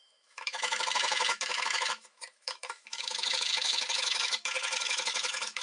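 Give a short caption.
Small brass finger plane shaving the carved surface of a violin plate in rapid short strokes.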